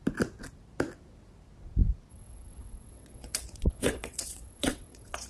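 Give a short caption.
Glossy pink glitter slime pulled from its plastic cup and squeezed and stretched by hand, giving irregular sticky pops and crackles.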